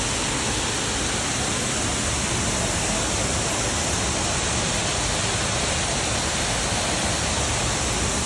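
Waterfall: a steady, even rush of falling water with no change in level.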